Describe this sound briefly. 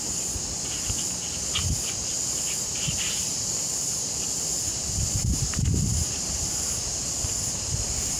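Insects buzzing steadily at a high pitch, a continuous chorus from the garden vegetation. A few low thumps.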